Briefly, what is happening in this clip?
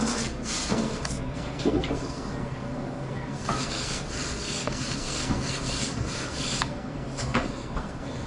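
Pizza-kitchen work noise.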